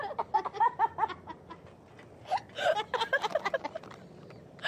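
Girls laughing in short, choppy bursts, with a brief lull near the middle.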